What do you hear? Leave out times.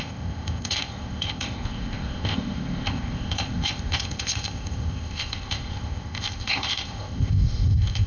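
Scattered small metallic clicks and taps of a bolt and nut being threaded by hand onto a bicycle drum-brake arm to fasten the brake cable.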